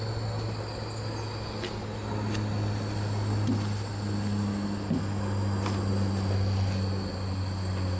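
Gas-fired boiler and small steam engine of a model steam launch running with a steady low hum that shifts slightly in pitch about halfway through and near the end, with a few faint clicks. The gas supply is running low.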